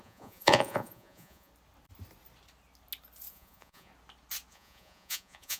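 Handling noise close to the phone's microphone: a loud rustling knock about a second in as a hand and plastic hairbrush sweep past, then a few light clicks and clatters of small objects being handled.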